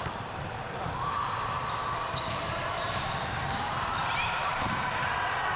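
Volleyballs bouncing and being struck on a gym floor, a dense run of thuds and knocks, with voices in the background.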